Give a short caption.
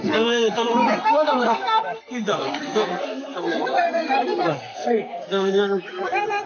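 Speech only: several people talking over one another in lively chatter.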